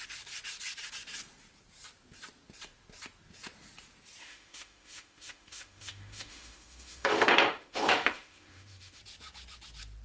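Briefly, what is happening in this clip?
A white cloth rubbed quickly back and forth over wooden knife handle scales and the steel tang, wiping them clean in runs of short even strokes. A few louder knocks come in between as the pieces are handled.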